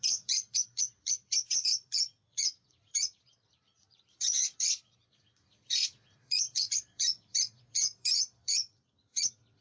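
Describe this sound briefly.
Caged Fischer's lovebirds chirping and chattering.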